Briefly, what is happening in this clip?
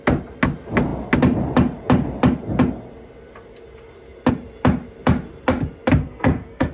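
Hand hammers driving nails into house siding.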